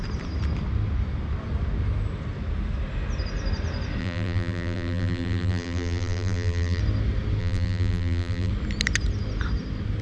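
Outdoor street ambience: a steady low rumble, with a small bird singing short runs of rapid high chirps three times. A few sharp clicks come about eight and a half seconds in.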